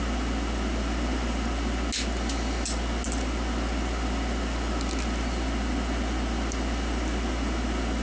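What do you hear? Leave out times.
Sharp clicks of the metal tabs on an IF transformer can being cut off.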